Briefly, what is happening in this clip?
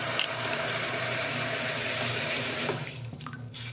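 Water tap running, filling a plastic cup with water.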